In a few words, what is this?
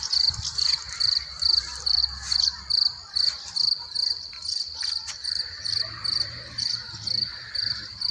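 cricket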